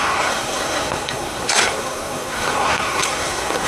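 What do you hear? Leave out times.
Small fire of fibrous tinder being lit and catching in the top of a Swedish fire torch log: scattered sharp clicks and small pops over soft rustling.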